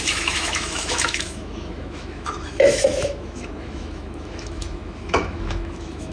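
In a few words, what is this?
pouring water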